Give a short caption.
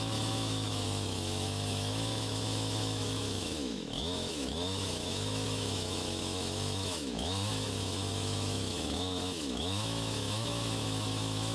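STIHL-branded 20-inch two-stroke gas chainsaw running without cutting.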